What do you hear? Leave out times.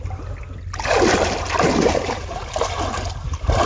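Water sloshing and splashing in uneven surges as a person wades through shallow pond water.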